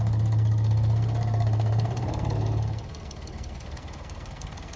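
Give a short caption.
Honda Acty truck's E07A three-cylinder engine cranked with the key and starting.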